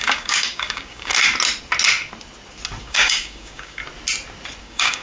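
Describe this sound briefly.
Metal and plastic parts of an airsoft pistol and a 3D-printed stock being handled and fitted together.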